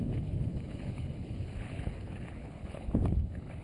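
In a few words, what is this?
mountain bike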